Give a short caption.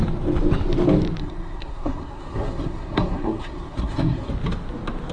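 Irregular knocks, clunks and scrapes of a wooden dashboard being handled and pushed into place against the car's body.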